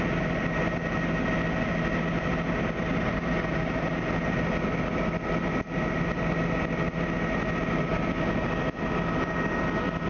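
Helicopter engine and rotor noise heard from inside the cabin in steady cruising flight: a loud, unchanging drone with several steady high whining tones over it.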